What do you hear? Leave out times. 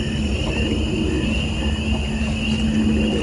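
Night insects, crickets or similar, trilling steadily at a single high pitch.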